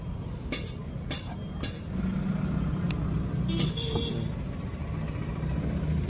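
Low, steady hum of a car engine idling, with a few sharp clicks from wire connectors being handled and pushed together.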